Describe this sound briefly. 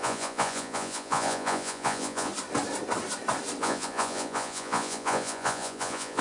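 Fast jumping jacks in socks on a thin floor mat: an even, quick rhythm of foot landings with rustling of a furry mascot costume, and hard breathing.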